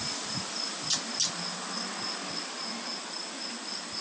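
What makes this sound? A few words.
cricket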